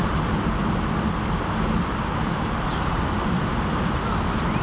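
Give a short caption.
Steady loud rush of flowing river water.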